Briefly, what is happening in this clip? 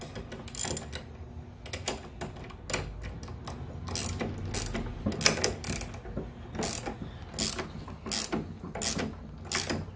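Ratcheting combination wrench clicking in quick runs as nuts are tightened onto bolts.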